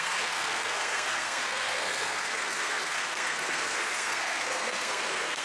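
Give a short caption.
Audience applauding steadily.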